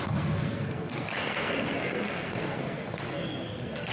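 Badminton rally: a racket strike on the shuttlecock with a loud thud just after the start, then scattered footsteps and taps on the wooden gym floor.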